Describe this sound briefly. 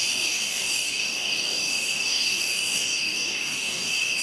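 Night insect chorus of crickets trilling steadily.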